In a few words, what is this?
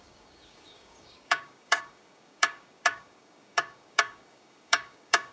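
clock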